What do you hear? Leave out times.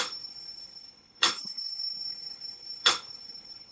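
Mechanical pendulum metronome ticking slowly at 40 beats a minute.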